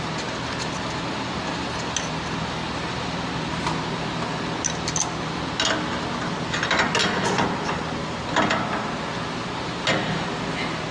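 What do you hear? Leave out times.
Scattered small clicks, taps and rattles from hands handling an oxygen sensor's wiring and plastic connector under a vehicle, over a steady low hum.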